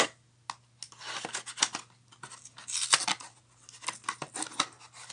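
Knife blade slicing through the edge of a thin cardboard Kinder Joy box, a string of irregular short scrapes and rips as the card is cut open.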